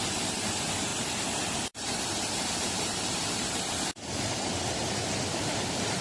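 Mountain waterfall pouring down a rock slab and a stream cascading over rocks: a steady rush of water, cut off for an instant three times.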